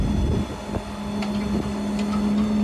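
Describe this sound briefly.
An engine or motor running steadily at one constant pitch. It dips briefly a few times, with a few faint clicks or knocks in the later part.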